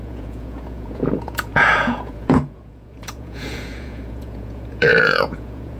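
A man burping as he drains a 24 oz can of Steel Reserve malt liquor. There is a sharp click about two seconds in, and a loud half-second burp about four and a half seconds in.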